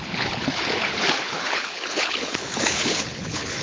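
Sea water rushing and splashing along the hull of a sailing yacht under way, in uneven surges, with wind buffeting the microphone.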